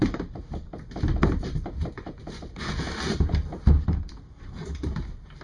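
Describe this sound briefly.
A plastic battery box knocking and scraping as it is worked down into a plastic kayak hull. The knocks are irregular.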